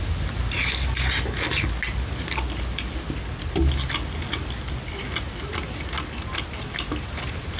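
Eating at the table: small clicks and taps of chopsticks against a ceramic rice bowl, with chewing, and a soft knock about three and a half seconds in.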